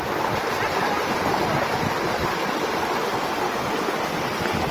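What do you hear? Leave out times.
Knife blade scraped in quick short strokes over a tin of fatwood shavings to light a fire.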